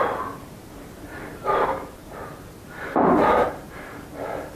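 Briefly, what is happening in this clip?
A man breathing hard through kettlebell clean-and-jerk reps with a 28 kg bell.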